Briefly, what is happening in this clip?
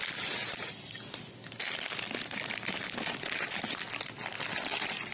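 Plastic wrapping crinkling and rustling in bursts, with small clicks, as a part is handled and unwrapped.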